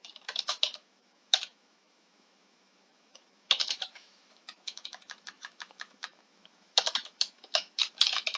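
Computer keyboard typing in quick bursts of keystrokes, with a pause of about two seconds partway through.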